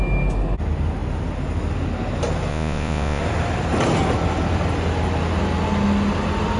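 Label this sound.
ship machinery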